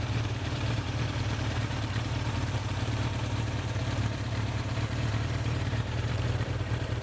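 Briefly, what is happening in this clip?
Suzuki GS1100E's air-cooled inline-four engine running.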